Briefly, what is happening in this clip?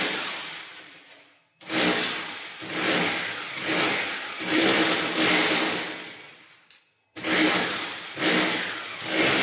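Handheld electric rotary hammer with a chisel bit hammering cement plaster off a concrete wall. It runs in long bursts with four brief stops.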